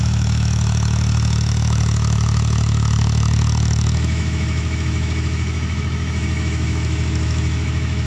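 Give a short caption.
Tractor diesel engine running steadily while pulling a rotary tiller through the soil.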